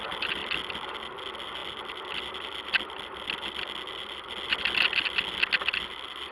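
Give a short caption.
Bicycle rolling along a paved promenade, picked up by the Rollei Racy HD+ action camera riding with it: a steady rolling noise with repeated bursts of rattling and clicking as the bike goes over the paving.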